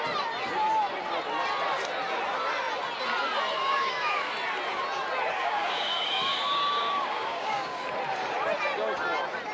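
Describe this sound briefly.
Football crowd in the stands cheering and shouting during a play, many voices at once.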